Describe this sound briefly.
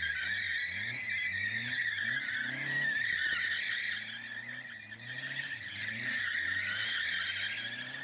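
Tyres squealing without a break as a VW buggy with a water-cooled flat-four WBX engine drifts in circles on concrete. The squeal wavers in pitch, and beneath it the engine revs rise and fall over and over as the throttle is worked.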